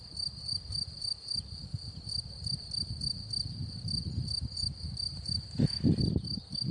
crickets in a field